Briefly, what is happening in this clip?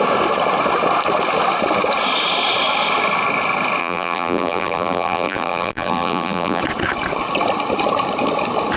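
Underwater sound through a camera housing.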